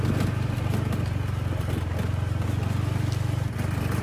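Motorbike engine running steadily as the bike rides along, a low even drone with a brief dip about three and a half seconds in.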